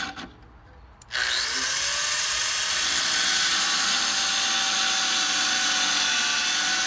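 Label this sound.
angle grinder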